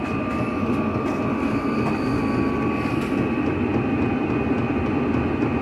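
Chinese diesel air heater running: a steady whir of its blower fan and burner.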